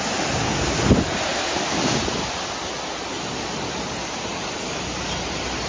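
Hurricane storm-surge waves crashing and washing ashore over a seawall, with strong wind rushing across the microphone. One wave breaks loudly about half a second in.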